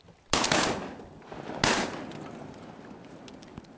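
Three shotgun shots at ducks: two almost on top of each other about half a second in, then a third about a second later, each trailing off in echo.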